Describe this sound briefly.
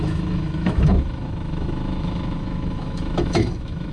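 Fishing boat's engine running steadily at low speed.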